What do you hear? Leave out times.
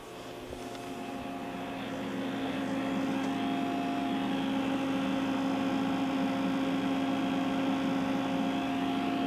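Steady electrical hum and whir of a Haas VF4 vertical machining center, heard through its opened electrical cabinet, with several fixed tones under a haze of noise.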